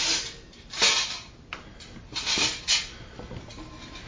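Shiny metal chimney pipe sections being drawn out of a sheet-metal camp stove body, scraping and knocking against the stove and each other: a handful of short metallic knocks and scrapes, the strongest about a second in and near three seconds.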